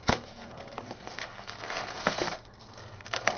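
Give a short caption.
2019-20 Prizm basketball retail card pack wrappers being torn open and crumpled, a run of rustling with a few sharp snaps.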